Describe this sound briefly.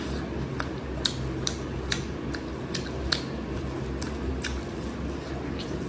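Close-miked eating sounds: a run of irregular sharp clicks from chewing and from fingers mixing curry and rice by hand, over a steady low hum.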